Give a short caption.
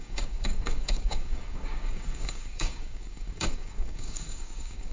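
Cardboard shipping box being cut and opened by hand: scissors snipping and slitting packing tape and cardboard, flaps pulled back, with cardboard and plastic wrapping rustling.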